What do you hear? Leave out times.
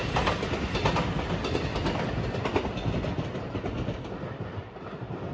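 JR Marine Liner electric rapid trains running past on the rails.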